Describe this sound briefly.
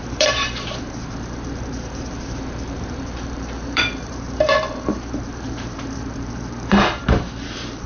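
A spatula and fork clinking and scraping against a sheet pan, a frying pan and a ceramic plate as food is served: about a dozen scattered clicks and scrapes.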